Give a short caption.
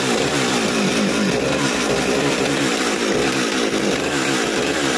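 Husqvarna two-stroke chainsaw starting abruptly and running, revving up and down.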